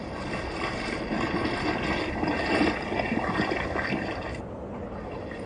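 Hot spring water gurgling and trickling. The sound swells toward the middle, and its hissy upper part cuts off suddenly about three-quarters of the way through.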